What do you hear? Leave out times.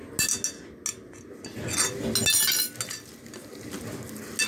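Beef slices being mixed by hand into a thick yogurt-and-spice marinade in a stainless steel bowl, with irregular sharp metallic clinks as the bowl and the spoon resting in it are knocked, over a steady low hum.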